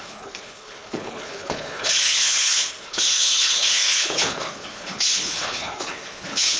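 Hanging walking robot's pneumatic leg actuators venting compressed air in four loud hissing bursts, the longest about a second, as its valves switch. Short clicks and knocks of the mechanism come between the bursts.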